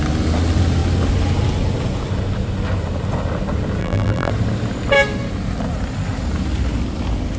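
Vehicle engine running steadily, with one short horn toot about five seconds in.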